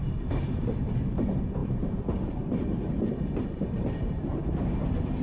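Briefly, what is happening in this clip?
Passenger-coach wheels of the 11071 Kamayani Express running over rail joints and points as the train pulls out of the station.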